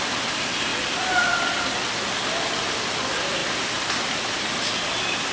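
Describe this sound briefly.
Small birds chirping and calling, with many short, scattered notes over a steady background hiss.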